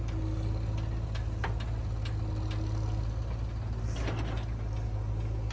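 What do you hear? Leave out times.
Diesel engines of a JCB 3DX backhoe loader and a tractor running steadily, with several sharp clanks and knocks scattered through as the backhoe bucket digs earth and dumps it into the tractor's trolley.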